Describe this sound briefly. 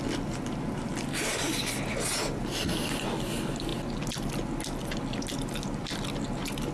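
Close-miked chewing of a toasted sandwich, heard faintly. It comes as scattered small mouth clicks and smacks, with a couple of brief soft hissy swells.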